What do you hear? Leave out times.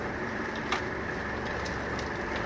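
Fishing boat's engine running steadily under way, with a constant noise of water and wind and a few faint clicks.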